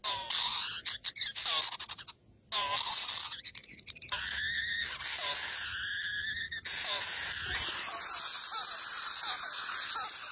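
Kingfisher nestlings begging for food with high-pitched squealing calls. The calls come in short bursts at first, then merge into an unbroken, harsh screeching from about two seconds in, while an adult feeds them.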